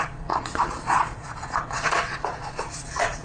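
Cardboard stylus packaging being handled: the inner tray slid from its paper sleeve and the pen lifted out, a run of short, irregular rustles and scrapes.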